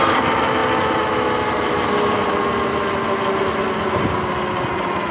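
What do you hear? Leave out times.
Sur-Ron X electric dirt bike on the move: a steady motor and drivetrain whine over tyre and wind noise.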